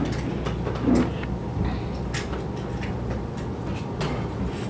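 Irregular light clicks and knocks of a DSLR camera and tripod being handled and adjusted, with a soft low knock about a second in.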